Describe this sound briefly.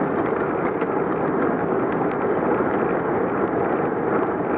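Steady rushing noise of a bicycle being ridden on wet roads in the rain: wind on the microphone and tyre noise, with a few faint clicks.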